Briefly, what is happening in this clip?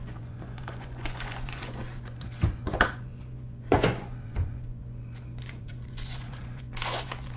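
Plastic shrink wrap and foil card-pack wrappers crinkling and tearing in the hands, in irregular rustling strokes, over a steady low hum.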